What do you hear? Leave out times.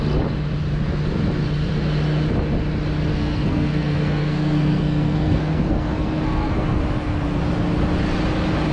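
John Deere 8530 tractor's diesel engine running at a steady speed, a constant droning hum with the grain cart's unloading auger working.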